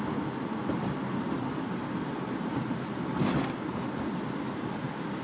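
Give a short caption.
Toyota Prius cabin noise at about 45 mph: steady road and tyre noise with the hybrid's gas engine running under light load on an incline.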